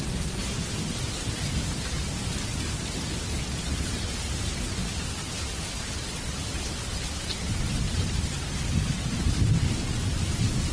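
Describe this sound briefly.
Steady heavy rain hiss.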